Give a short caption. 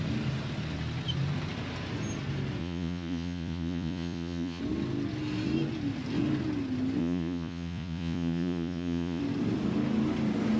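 An off-road vehicle's engine running at low revs while rock crawling.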